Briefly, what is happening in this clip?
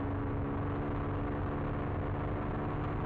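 Snowmobile engine running at a steady, even speed, loud and close from on board as it pulls a trail groomer through the snow. Its pitch wavers only slightly.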